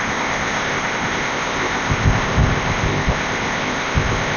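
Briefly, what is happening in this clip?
Steady rushing of a river's flowing water, with wind rumbling on the microphone.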